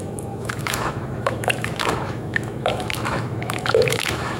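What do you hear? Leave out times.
Hands squeezing and kneading a thick wet sand paste in a water-filled basin.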